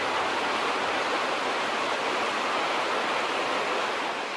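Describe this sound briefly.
Krimml Waterfalls.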